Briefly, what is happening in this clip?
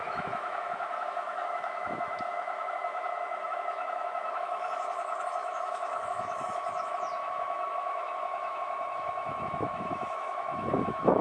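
Paramount ME telescope mount's drive motors whining steadily as it slews, a set of steady tones.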